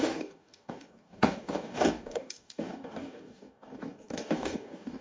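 Parcel packaging rustling and crinkling in irregular bursts as it is handled and opened by hand.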